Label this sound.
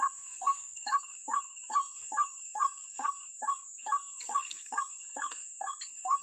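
waterhen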